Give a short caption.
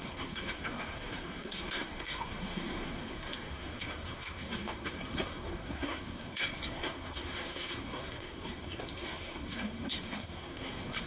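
Eating at a table by hand: chewing and mouth sounds, with scattered light clicks and taps of fingers and food against ceramic plates.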